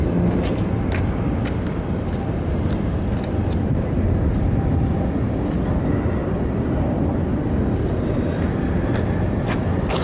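Steady low rumble of distant engines, with a few faint clicks and ticks.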